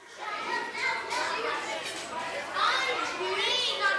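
Several children's voices talking and calling out at once in a loud, steady babble, with one high voice rising and falling near the end.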